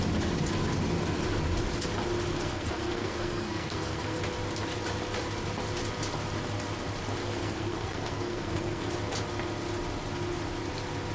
1919 7th street Berkeley
sound of ice hail, passing train and storm, all of that while listening Crawl Unit / Drone 2